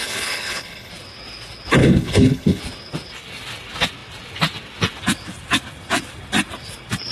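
A digging tool striking the ground: one heavy thud about one and a half seconds in, then short knocks at an even pace of about two a second as the soil is chopped loose.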